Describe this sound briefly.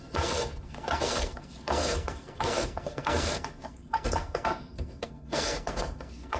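Korean radish being julienned on a hand mandoline slicer.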